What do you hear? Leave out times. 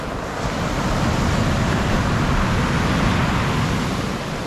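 Black Sea surf breaking on the beach.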